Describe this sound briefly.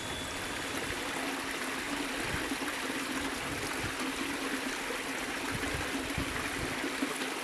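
Steady outdoor rushing noise, like running water or wind.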